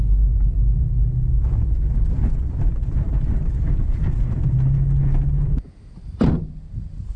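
Engine and tyre rumble inside an SUV's cabin while driving, steady until it cuts off about five and a half seconds in. A quieter outdoor background follows, with one quick falling swoosh about a second later.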